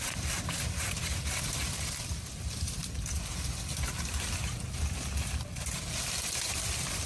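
Leaves and branches rustling and crackling as a man works among tree branches, handling a cut length of branch, with a louder rush of leaves about six and a half seconds in.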